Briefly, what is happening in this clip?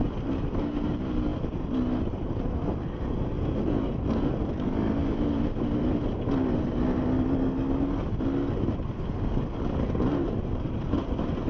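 Enduro dirt bike engine, revving up and down again and again while it is ridden along an off-road trail, over a constant rough rumble.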